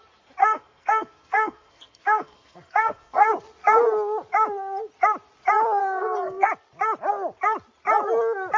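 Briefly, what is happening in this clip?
Bear hounds barking treed.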